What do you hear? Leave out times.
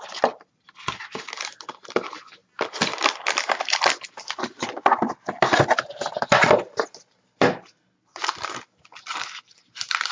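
Wrappers on a box of basketball trading cards being torn open and crinkled by hand: plastic wrap and a foil box-topper pack. The rustling and tearing come in irregular bursts with short pauses.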